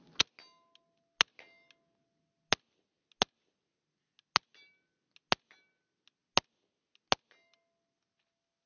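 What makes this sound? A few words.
rifle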